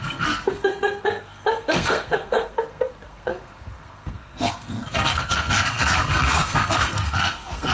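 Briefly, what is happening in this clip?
A dog panting and snuffling in quick short bursts.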